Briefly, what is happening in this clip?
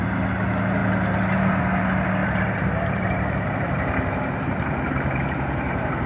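White M2A1 half-track's straight-six petrol engine running steadily at low speed as the vehicle drives slowly past.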